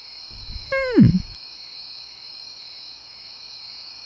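Steady night-time chirring of crickets. About a second in, a short pitched sound falls steeply in pitch.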